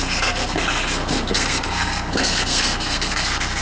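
Felt-tip marker scratching across a large paper pad in many short strokes as words are written, over a steady low hum.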